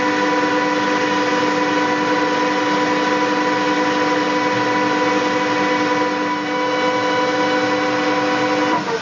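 Metal lathe running at a steady speed with a steady whine while it takes a light trial cut on a steel taper. About eight and a half seconds in it is switched off, and the whine falls in pitch and fades as the chuck coasts down.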